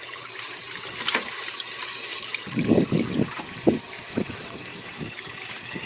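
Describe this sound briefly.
Water trickling steadily.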